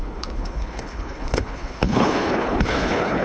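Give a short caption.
Shotgun shots: about seven sharp reports scattered through.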